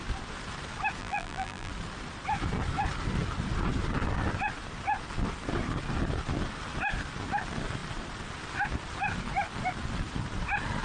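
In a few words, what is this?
dog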